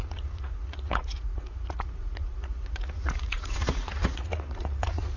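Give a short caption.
Close-miked mukbang drinking and eating sounds: sips and slurps of a milky drink through straws from a bundle of small plastic bottles.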